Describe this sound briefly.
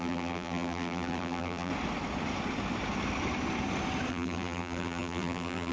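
Class 47 diesel locomotive's engine running as it moves slowly past hauling a rake of coaches: a steady loud drone of engine and rolling stock.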